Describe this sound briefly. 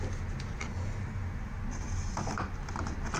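Plastic clicks and rattles of ink cartridges being handled and snapped into the ink bay of a Brother MFC-J6930DW printer, in two bursts.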